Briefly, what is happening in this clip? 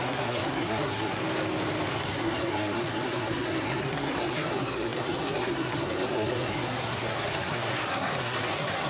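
Engines of several demolition derby cars running, a loud, steady engine noise as the cars idle and pull slowly past one after another.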